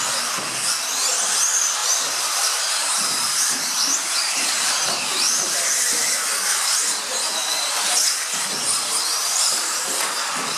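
Several electric RC off-road cars racing together, their motors whining high and constantly rising and falling in pitch as they accelerate and brake, over a steady rushing noise.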